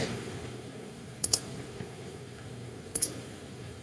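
Computer mouse clicking: a single click right at the start, then two quick double-clicks, about one and a half seconds in and about three seconds in.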